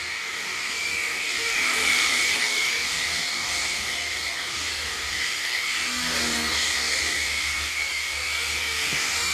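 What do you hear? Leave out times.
MJX F647 micro single-rotor, fixed-pitch RC helicopter in flight: a steady high-pitched electric motor and rotor whine.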